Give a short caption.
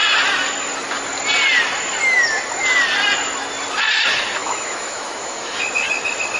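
Wild birds chirping and calling.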